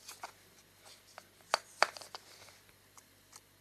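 Fingers handling a small white plastic USB card reader: scattered light plastic clicks and rubbing, with the two loudest clicks about halfway through.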